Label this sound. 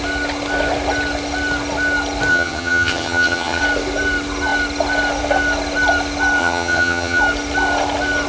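animal call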